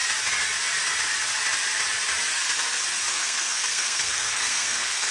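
Angle grinder with a thin cut-off disc cutting into a steel pipe: a steady, even hissing grind.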